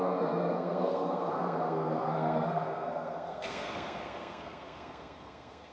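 Voices chanting a cappella, a long phrase of drawn-out notes that slowly fades away, with a hiss joining about midway; a new phrase starts right at the end.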